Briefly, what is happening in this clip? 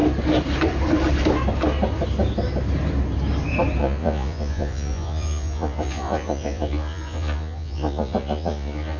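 Rooster giving low, rapid, repeated clucking calls to a young hen, the call a rooster uses to coax a hen to a nest spot to lay.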